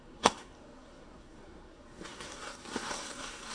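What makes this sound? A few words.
packing material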